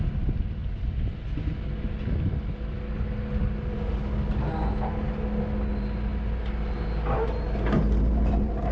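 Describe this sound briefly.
Engine running steadily while a scrap car is moved up onto a flatbed trailer.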